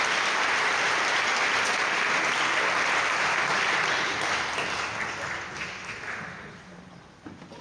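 Audience applauding, loud at first, then thinning and dying away over the last few seconds.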